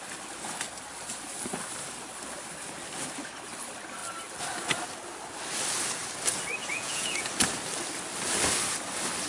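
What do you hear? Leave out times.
Nylon tent fabric rustling and the frame clicking and snapping as a pop-up dome tent is unfolded and raised, in repeated bursts. A few short bird chirps sound over it.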